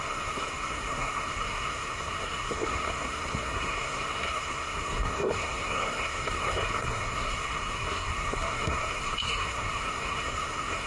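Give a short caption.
Water lapping against a sit-on-top kayak while scuba gear is handled on it, under a steady high hum.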